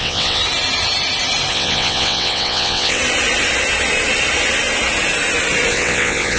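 Electric hand drill running under load, boring out a broken bolt stuck in a steel motorcycle frame mount, its whine wavering in pitch as it bites.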